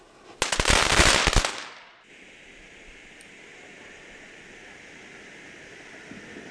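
Small firework going off in a rapid crackling string of sharp cracks that lasts about a second, followed by a steady hiss.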